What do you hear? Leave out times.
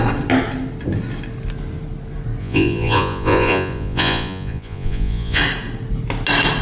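Steel spoon stirring diced boiled potatoes in a glass bowl, repeatedly clinking and scraping against the glass in irregular sharp strokes.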